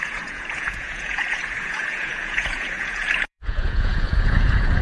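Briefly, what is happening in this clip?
Sea water sloshing and splashing around a camera held at the surface, a steady hiss with small splashes.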